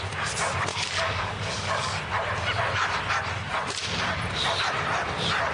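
German Shepherd barking repeatedly as it lunges on its leash, worked up during bite-work training, with sharp cracks mixed in; the loudest crack comes about three and a half seconds in. A steady low rumble runs underneath.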